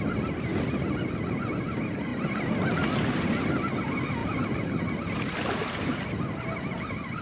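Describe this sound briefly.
Wind buffeting the microphone and water lapping against the hull of a small boat riding at anchor.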